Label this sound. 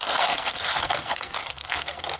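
foil wrapper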